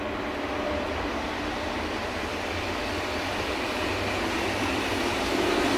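Double-deck TGV Duplex high-speed train running past, a steady rumble of wheels on rails that grows louder towards the end.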